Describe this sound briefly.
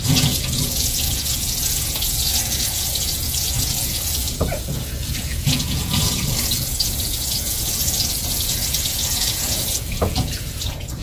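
Kitchen tap running into a small stainless-steel sink while something is scrubbed with a sponge under the water.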